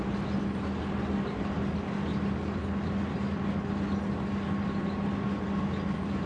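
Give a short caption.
Heavy underground mining machinery running with a loud, steady drone.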